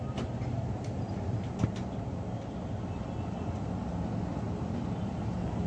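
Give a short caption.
Indian Railways passenger train running past.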